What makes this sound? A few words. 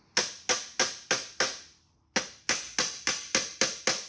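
hammer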